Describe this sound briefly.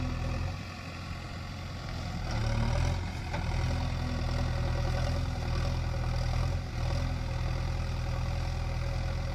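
JCB 3DX backhoe loader's diesel engine running under changing hydraulic load as the backhoe bucket works in the river, its note rising and falling.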